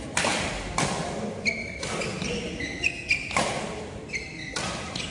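Badminton rally: rackets striking the shuttlecock several times at uneven spacing, with short high squeaks of shoes on the court floor between the hits.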